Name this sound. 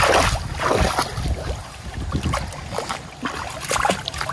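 water splashing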